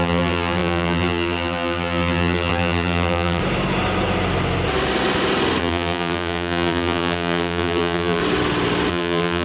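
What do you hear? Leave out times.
John Deere tractor's diesel engine running steadily under load with the front wheels lifted and the rear implement dragging in the soil.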